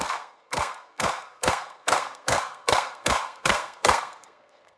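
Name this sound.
pistol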